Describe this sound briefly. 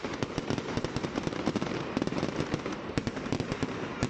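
Fireworks display going off.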